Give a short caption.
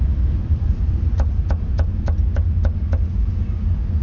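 Cleaver chopping meat on a thick wooden chopping block.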